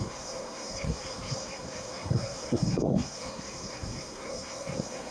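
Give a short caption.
Insects chirping in a steady high chorus with a fast, even pulse.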